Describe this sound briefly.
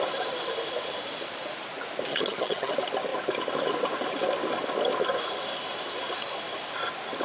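Scuba diver breathing through a regulator underwater.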